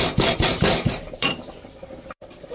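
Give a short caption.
Metal pestle pounding garlic, ginger and herbs in a small metal mortar, grinding them into a chutney paste.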